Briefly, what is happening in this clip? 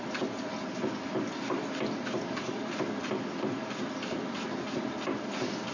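Kitchen knife chopping a vegetable on a plastic cutting board.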